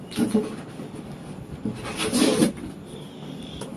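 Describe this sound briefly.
Books being lifted out of a cardboard box and set down on a stack.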